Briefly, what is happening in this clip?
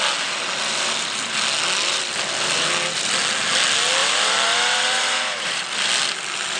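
Several demolition derby cars' engines revving hard and falling back over and over, overlapping one another, with scattered sharp crashes of car bodies hitting each other over a steady din.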